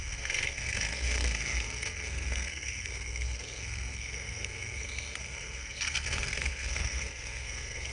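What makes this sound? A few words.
snowmobile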